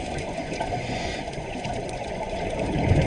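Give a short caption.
Scuba breathing heard underwater through a camera housing.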